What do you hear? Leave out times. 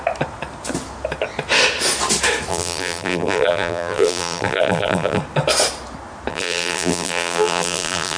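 French bulldog huffing and snorting in short, irregular bursts of breath while it plays.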